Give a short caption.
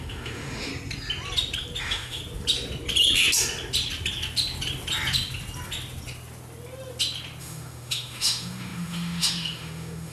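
Birds calling: a series of short squawks and chirps.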